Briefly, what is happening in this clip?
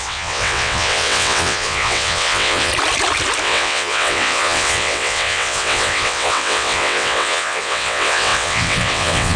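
Shallow river water rushing and trickling steadily.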